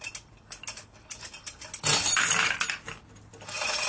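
Steel chain and hook of a hanging crane scale clinking and rattling while a 3D-printed ABS test bar is pulled, with a louder clatter about two seconds in. A steady hiss sets in near the end.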